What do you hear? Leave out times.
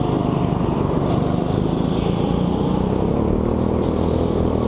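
Petrol go-kart engine running under hard driving, its pitch rising and falling with the throttle through the corners. Several bursts of tyre squeal come through the turns.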